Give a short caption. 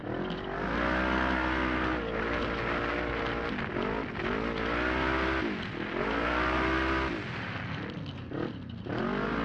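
Onboard sound of an open 1000-class UTV's engine at race pace on a wooded dirt trail.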